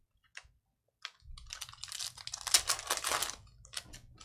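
Foil wrapper of a Panini Donruss football hobby pack crinkling and tearing as it is ripped open and the cards pulled out. It starts about one and a half seconds in after a few light ticks and is loudest midway.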